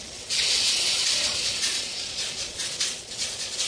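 Sprinkles being shaken from a container onto a frosted cake: a hissing, pattering rattle that starts about half a second in and fades out near the end.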